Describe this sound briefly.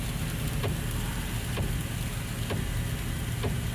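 Diesel engine of a Ford F-450 Super Duty tow truck running steadily at cruising speed, heard from inside the cab over road and rain noise.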